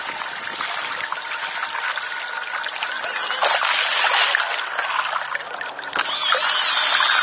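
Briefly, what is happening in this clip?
Water rushing and splashing close past the hull of a Mini40 RC hydrofoil multihull under sail, with a few louder splashy surges.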